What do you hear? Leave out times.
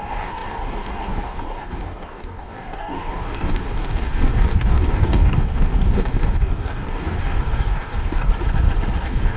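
Traxxas X-Maxx electric RC monster truck driving over gravel and grass, heard from its onboard camera. Its brushless motor and drivetrain whine, rising and falling in pitch as the speed changes, over constant tyre noise.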